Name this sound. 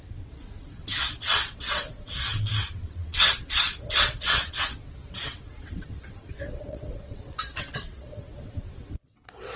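hair spray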